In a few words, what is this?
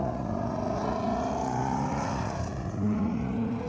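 car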